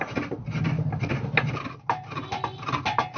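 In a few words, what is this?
coconut scraper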